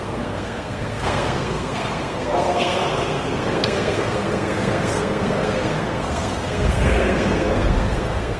church ambience, Rovinj
sounds of tourists wandering through the church in Rovinj